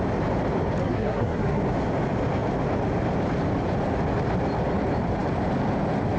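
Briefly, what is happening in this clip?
Steady running noise of an MBTA Red Line subway car in motion, heard from inside the car: a continuous rumble of wheels on rail and running gear.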